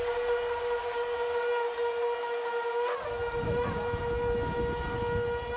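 One long, steady horn note held without a break, over low crowd noise, with a few brief shouts about three seconds in.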